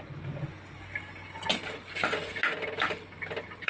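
Metal ladle stirring mung beans in a stainless steel pot, clinking and knocking against the pot's sides in a series of short sharp taps that start about halfway through.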